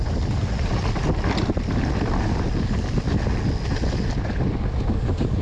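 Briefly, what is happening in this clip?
Wind buffeting the microphone of a mountain bike riding downhill, over the steady rumble of the tyres and bike on a rough dirt trail, with a few sharper clicks.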